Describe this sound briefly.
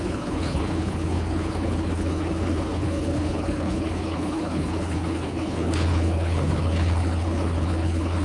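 Steady low mechanical drone of a running vehicle.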